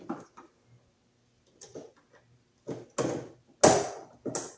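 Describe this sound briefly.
Hand screwdriver turning the mounting screws of a wall switch into a metal electrical box: irregular scraping and clicking of metal on metal.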